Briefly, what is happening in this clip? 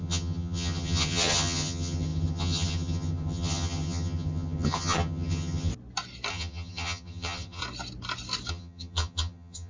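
Paper wrapping and plastic takeout packaging rustling and crinkling as food containers are unpacked by hand and set down on a wooden tray, with light knocks and clicks.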